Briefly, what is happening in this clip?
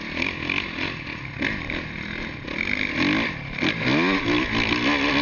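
Dirt bike engine heard up close from a camera mounted on the bike, revving up and down repeatedly as the rider works the throttle on sand.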